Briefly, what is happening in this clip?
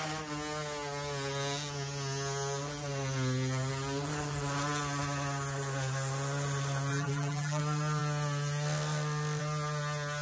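Cordless oscillating multi-tool cutting the plastic flange off an RV skylight frame: a steady, loud buzzing whine whose pitch wavers slightly as the blade bites.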